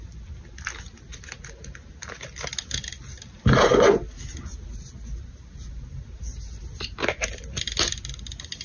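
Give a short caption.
Small plastic and metal parts of a BlackBerry Q10 being handled and pried apart by hand: scattered light clicks and scrapes.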